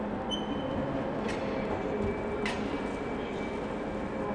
Airport Trainstation, Frankfurt am Main, Deutschland - Hall with many echoes
Entering the large hall of the „Fernbahnhof“ at Frankfurt Airport. The echos in this space have a kind of psychodelic effect. There are not many people, the ticket counter is open but very reduced...
Hessen, Deutschland, 24 April 2020, 16:43